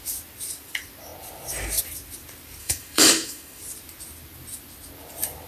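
A Liebherr ignition switch being handled by hand: faint rustling and a few soft clicks, with one sharp, loud click a little past two and a half seconds in.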